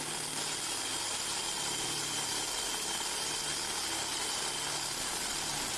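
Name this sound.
cordless drill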